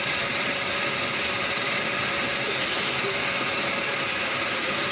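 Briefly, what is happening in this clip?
Wood lathe running steadily while a hand chisel cuts into the spinning wooden blank, a continuous scraping whine of tool on wood.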